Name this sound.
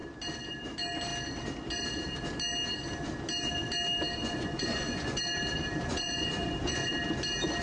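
steam locomotive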